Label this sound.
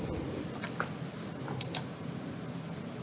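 computer keyboard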